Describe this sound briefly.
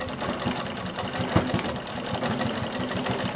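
Black domestic sewing machine running steadily, its needle stitching fast and evenly through a seam in quilted fabric.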